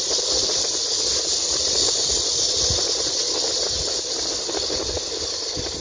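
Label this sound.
insects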